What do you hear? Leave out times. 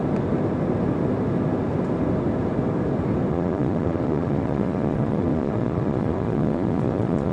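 Steady cabin noise of a jet airliner in cruise, the even rush of engines and airflow heard from a window seat, with a faint low steady hum under it.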